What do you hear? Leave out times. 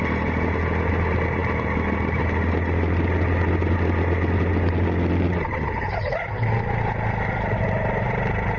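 Go-kart engine running hard, heard from the driver's seat.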